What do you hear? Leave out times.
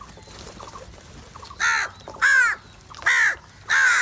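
House crows cawing: runs of short, harsh caws in quick succession, in bursts with quieter spells between.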